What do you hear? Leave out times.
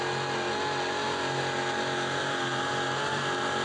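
The supercharged engine of a Pro Modified pulling tractor runs at full throttle under load through a pull.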